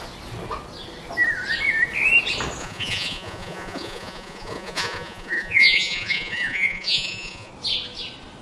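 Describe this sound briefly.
Small birds chirping in short rising and falling calls.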